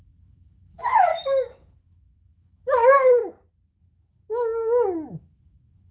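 Alaskan Malamute giving three short, wavering cries about a second apart, the playful 'crying' talk of the breed; the last cry drops in pitch as it ends.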